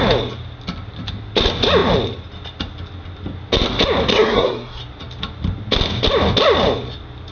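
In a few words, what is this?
impact driver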